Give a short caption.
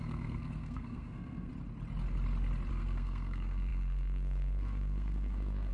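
Mansory Venatus Lamborghini Urus's 4.0-litre V8 engine running loud.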